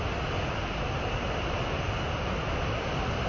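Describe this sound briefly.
Steady, unbroken roar of a fast mountain river's white-water rapids.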